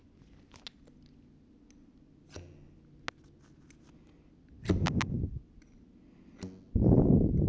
Sound effects > Human sounds and actions
20250511 1617 cutlery 3 phone microphone
atmophere, recording